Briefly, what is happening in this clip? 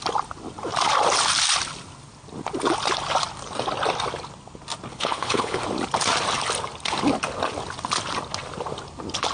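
Rubber boots splashing and squelching through mud and shallow muddy water, step after step in irregular bursts.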